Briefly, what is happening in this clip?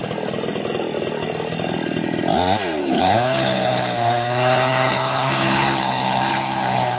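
Mini chainsaw cutting through mango wood.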